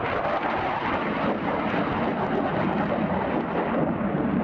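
Engine noise from a single-engine F-16 fighter jet flying a display manoeuvre: a loud, steady rushing roar.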